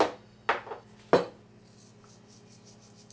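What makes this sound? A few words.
bottles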